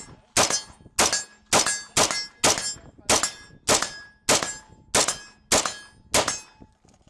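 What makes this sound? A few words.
rifle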